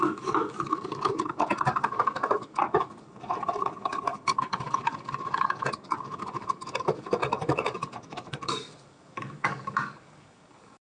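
A screwdriver backs out the mounting screws of a CPU cooler on a desktop motherboard: a long run of quick, light clicks and rasping of the screws turning. Near the end come a few handling knocks as the cooler is lifted off. The sound then cuts off abruptly.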